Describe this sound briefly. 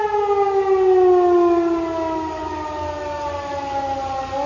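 Federal Signal 508 outdoor tornado warning siren sounding a wail.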